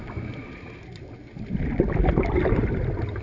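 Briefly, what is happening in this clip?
Scuba divers breathing through their regulators underwater.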